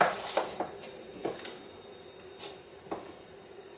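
Plastic filament spool and spool holder knocking and clattering as they are handled and fitted together: a quick cluster of knocks in the first second, then a few single knocks, over a steady faint hum.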